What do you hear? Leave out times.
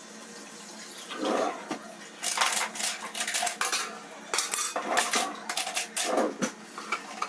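China mugs and plates clinking and clattering on stainless steel serving trays.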